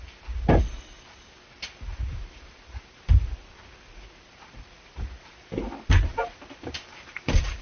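A few scattered knocks and thumps of split firewood being handled and set down, the loudest about half a second in and a quick cluster near the end.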